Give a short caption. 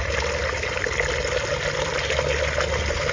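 A steady stream of water pouring from a metal pipe spout and splashing onto a wet slab below.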